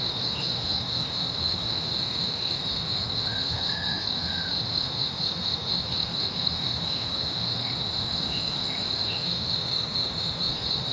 水上巷桃米里, Puli Township - In the grass
Early morning, Bird sounds, Insect sounds, In the grass, Chicken sounds
Zoom H2n MS+XY
8 June 2016